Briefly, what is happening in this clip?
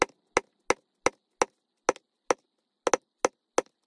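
Mallet striking a leatherworking tool such as a stitching chisel or punch: a single blow.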